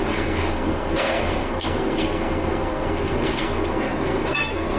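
Eating at a table: a fork clinks against a plate several times, with the sharpest clinks near the end, along with chewing, over a steady low hum.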